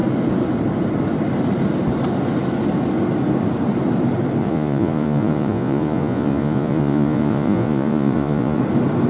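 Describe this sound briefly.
International 1460 combine harvester running steadily as it shells corn: a continuous drone of its diesel engine and threshing machinery.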